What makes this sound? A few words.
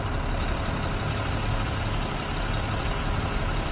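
truck engine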